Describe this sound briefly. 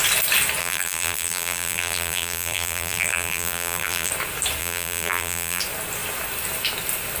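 Aloo poori deep-frying in hot oil in a kadai.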